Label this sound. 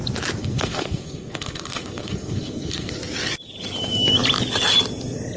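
bird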